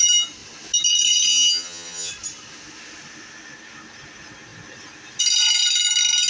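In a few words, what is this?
grinding wheel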